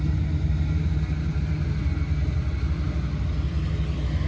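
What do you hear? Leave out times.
Combine harvester running steadily at work: a loud, even engine drone.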